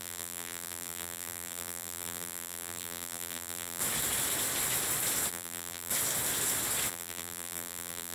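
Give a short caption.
Heavy rain falling steadily: a dense, even hiss with faint scattered ticks of drops striking surfaces.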